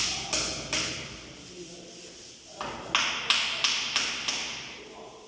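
Sharp taps against a square wall panel as it is knocked into place: three in the first second, then a run of six at about three a second.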